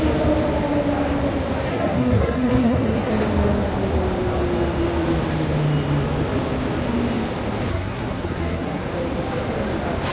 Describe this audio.
Walla from a Medellin's metro station in a calm day Stereo. Recorded with Zoom H3-VR.